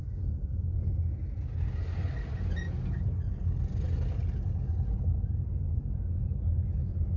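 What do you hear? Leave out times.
Car driving: a steady low road and engine rumble.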